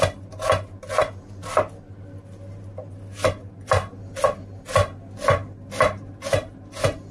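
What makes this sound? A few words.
knife chopping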